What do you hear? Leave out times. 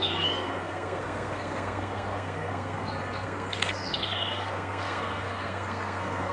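Steam locomotive approaching in the distance, a low steady rumble.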